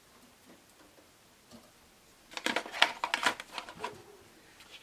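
Plastic clicking and rattling as a tray of board-game miniatures and its packaging are handled, a quick cluster of clicks starting about two and a half seconds in after a faint start.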